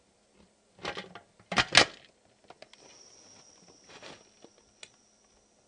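Metal pressure canner lid being turned and locked onto the pot: a short scrape, then sharp metal clunks about one and a half seconds in, followed by a few light ticks.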